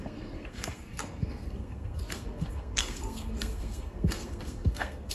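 Kitchen work sounds: irregular clicks, taps and a few soft knocks, with some wet squishing, as food is handled and prepared.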